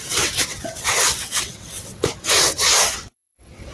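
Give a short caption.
A plastic bench scraper and hands pressing and cutting a log of bread dough into portions on a plastic-covered counter: irregular scratchy scraping and crinkling of the plastic sheet.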